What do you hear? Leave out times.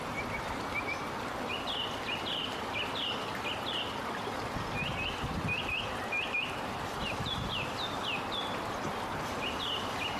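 Small birds chirping in clusters of quick, short calls over a steady background hiss.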